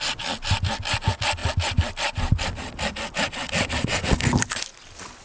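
Wicked Tree Gear folding handsaw cutting through a conifer branch in quick, even strokes, about seven rasps a second, stopping about five seconds in.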